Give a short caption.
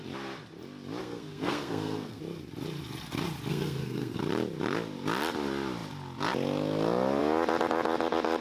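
Honda Transalp 750 motorcycle's parallel-twin engine revving hard and dropping back again and again under full throttle.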